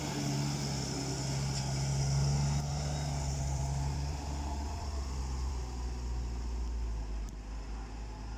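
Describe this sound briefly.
Farm tractors' diesel engines running as they drive over a maize silage clamp to pack it down.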